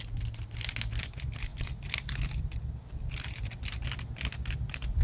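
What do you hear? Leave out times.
Irregular crackling and crunching as a skink bites and chews a struggling cicada, with a few sharp louder bursts.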